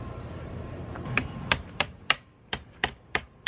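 Hand ratchet wrench clicking as it works a bolt on a battery box: nine sharp, separate clicks about three a second, starting about a second in.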